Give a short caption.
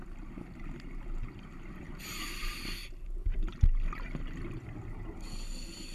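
Scuba regulator breathing heard underwater through a camera housing.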